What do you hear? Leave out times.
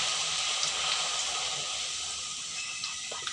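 Poori deep-frying in hot oil.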